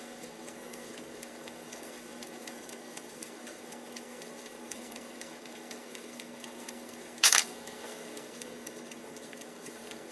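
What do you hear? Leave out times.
A clock ticking steadily over a constant low hum.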